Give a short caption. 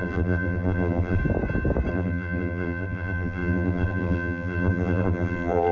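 Railroad grade-crossing bell ringing steadily as the crossing gates lower, over a heavy, uneven low rumble.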